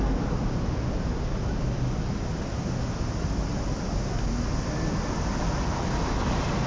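Steady city street ambience with a strong low rumble and no distinct events.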